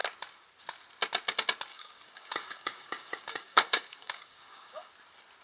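Paintball markers firing: a rapid volley of sharp pops about a second in, then scattered shots, the loudest near the four-second mark, before the firing dies away.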